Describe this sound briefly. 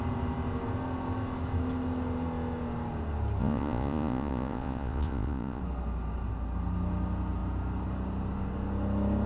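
Porsche Cayman S 987 mk2's 3.4-litre flat-six heard from inside the cabin under track driving.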